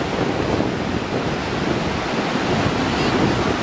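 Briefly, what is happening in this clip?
Ocean surf breaking and washing up a flat sandy beach in a steady, uneven wash, with wind buffeting the microphone.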